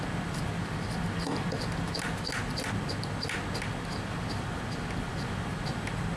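A handful of small, sharp clicks and taps from tiny screws and a screwdriver being handled, clustered between about one and three and a half seconds in, the first the loudest, over a steady low hum.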